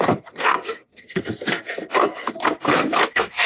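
Scissors snipping through a sheet of printed kraft paper in a quick, uneven run of cuts, about three to four a second.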